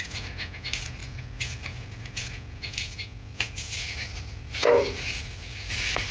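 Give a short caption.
Hands handling sliced onions in water in a steel bowl: faint scattered clicks.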